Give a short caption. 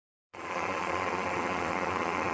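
Long-tail boat engine running steadily at cruising speed, with water rushing past the hull.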